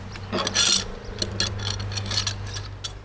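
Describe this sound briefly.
Nail-puller pliers' metal jaws digging and scraping into weathered cedar to bite under an embedded nail.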